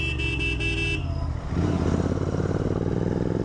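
Royal Enfield Continental GT 650's parallel-twin engine running under way, with a vehicle horn sounding steadily for about a second and a half near the start; from about halfway the engine is opened up and its note rises.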